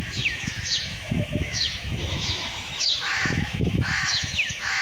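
Birds calling outdoors: several harsh caws and a run of short, falling whistle calls, over low, gusty rumbling of wind on the microphone. The sound cuts off suddenly near the end.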